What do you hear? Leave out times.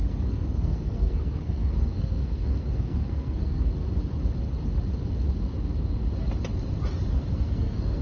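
Steady cabin noise of an Airbus A321neo airliner descending on approach, heard from a window seat over the wing: a deep, even rush of airflow and engine noise.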